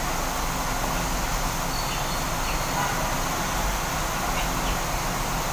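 Steady low hum and hiss of background noise, with a few faint, short high chirps.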